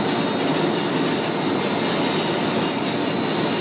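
BOPP extrusion lamination machine running steadily: a loud, even mechanical noise with a steady high whine across it.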